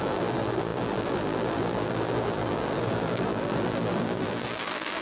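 Steady road noise inside a car cruising on a motorway: a deep tyre rumble under a hiss of wind, easing slightly near the end.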